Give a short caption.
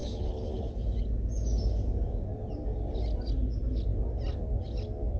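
Nestling songbirds begging.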